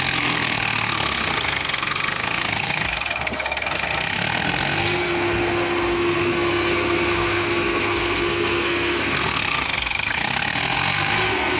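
Swaraj 855 FE tractor's diesel engine running hard. It revs up about four seconds in, holds high for several seconds, then drops back and briefly revs again near the end.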